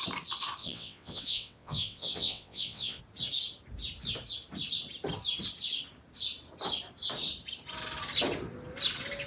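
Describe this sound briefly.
Small songbirds chirping in quick, irregular notes.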